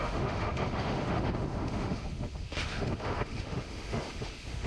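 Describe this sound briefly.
Mountain bike on a dirt trail.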